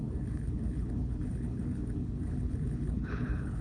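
Steady low background rumble with a faint hiss, unchanged throughout, and a brief faint soft noise about three seconds in.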